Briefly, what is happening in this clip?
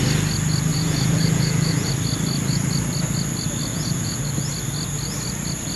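Insects calling: a steady high drone from several insects.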